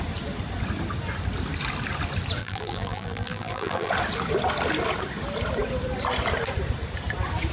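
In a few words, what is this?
water splashing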